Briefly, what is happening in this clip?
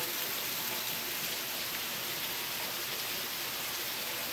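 Heavy rain pouring down steadily, an even hiss with no letup.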